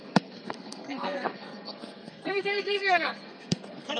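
Two sharp thuds of a football being kicked on artificial turf, one about half a second in and another near the end, with a player's long shout in between.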